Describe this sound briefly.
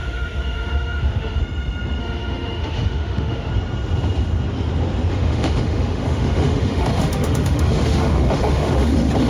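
Nankai 6200 series electric train running on the rails.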